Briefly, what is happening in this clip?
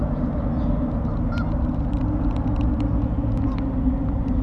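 A few short, faint Canada goose honks over a steady low outdoor rumble.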